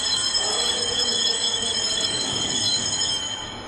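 Rail car running on its track, its wheels squealing in a steady, high-pitched whine of several tones over a running rumble; the squeal fades out near the end.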